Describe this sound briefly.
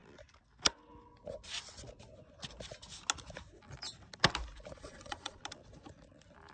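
Hands handling parts of a zero-turn mower around its air cleaner: scattered clicks, scrapes and knocks of plastic and metal, with a few sharp snaps spread through.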